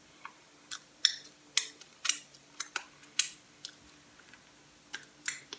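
Close-miked eating sounds from someone working through seafood-boil leftovers: irregular sharp, wet lip smacks and chewing clicks, about a dozen of them, over a faint steady hum.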